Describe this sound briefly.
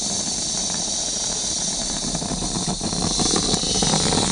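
Handheld shampoo-bowl sprayer running water onto wet hair and scalp.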